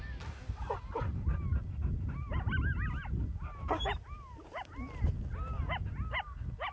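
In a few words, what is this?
coyote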